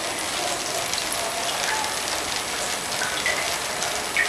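Water from a homemade Kelvin water dropper streaming and dripping into its collecting cans: a steady patter with a few separate drip plinks.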